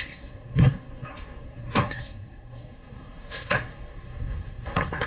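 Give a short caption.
Handling noise: a handful of irregular clicks and knocks, some with a light metallic clink.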